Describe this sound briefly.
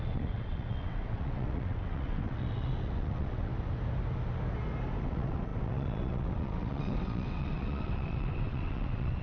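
Steady road and traffic noise heard from a vehicle driving through city traffic: a continuous low rumble of tyres and engines, with a few brief high tones coming and going over it.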